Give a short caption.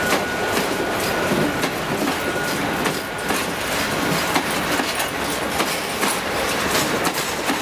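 Freight train of tank wagons hauled by a TEM2 diesel locomotive rolling past close by, its wheels clicking steadily over the rail joints with a continuous rumble.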